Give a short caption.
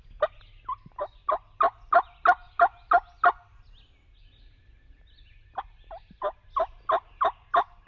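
Turkey yelping.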